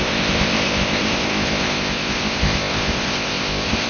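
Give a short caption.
Small waterfall pouring over rock ledges and foaming across a shallow rocky stream bed: a steady, unbroken rush of water.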